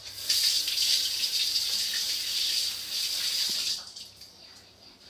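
Kitchen tap running into the sink, a steady hiss for about three and a half seconds, then shut off.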